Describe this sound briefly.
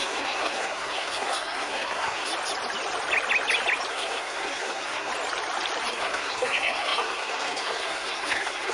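Small songbirds singing over the steady rush of running water, like a stream.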